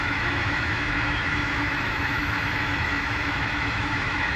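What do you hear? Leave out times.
Long loaded coal train of hopper wagons rolling by on narrow-gauge track.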